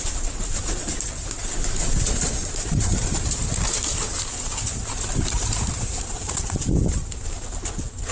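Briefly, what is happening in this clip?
Flock of domestic pigeons giving a few low coos, with wing flaps and scattered light clicks as the birds crowd in to peck at a handful of corn.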